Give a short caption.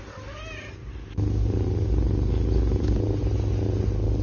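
Domestic cat meowing.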